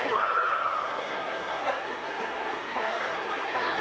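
Steady background babble of many distant voices with a general rumble of outdoor noise. About half a second in, one long high call rises and then falls away.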